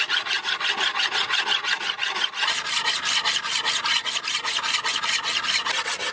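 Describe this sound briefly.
Angle grinder with an abrasive disc grinding a steel katana blade, a fast rasping sound.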